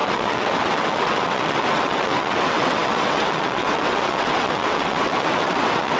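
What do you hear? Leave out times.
Swift river water rushing steadily over boulders in whitewater rapids, an even unbroken roar.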